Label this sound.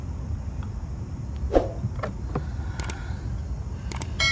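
heat gun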